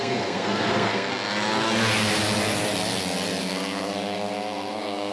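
Four-stroke 130cc underbone (bebek) drag-race motorcycles passing at full throttle. The engine note builds to its loudest about one and a half seconds in, then its pitch drops steadily as they pull away down the strip.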